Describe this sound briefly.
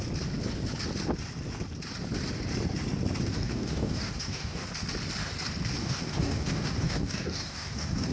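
Air-lift well drilling.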